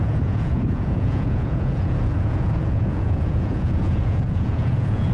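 Manifest freight train rolling past, a steady loud rumble of the cars on the rails, with wind buffeting the microphone.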